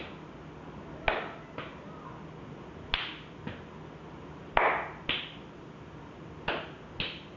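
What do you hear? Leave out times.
Open-handed slaps to the face, traded in turn between two people.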